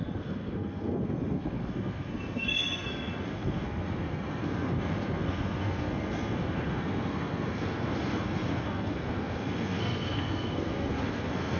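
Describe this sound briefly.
Container wagons of an intermodal freight train rolling past: a steady rumble of wheels on the rails.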